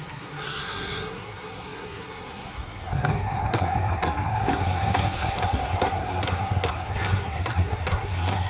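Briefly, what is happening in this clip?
Chinese diesel air heater running: its blower motor gives a steady low hum with a steady whine above it. Many quick clicks run through it, from the heater's ticking fuel pump and rain.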